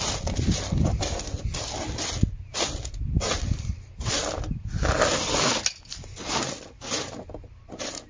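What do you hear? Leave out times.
Fingers raking and pushing wet, washed sapphire gravel across a flat sorting table, the small stones scraping and rattling against the surface in short, irregular strokes. This is the hand-sorting stage of the wash, where the gravel is searched for sapphires.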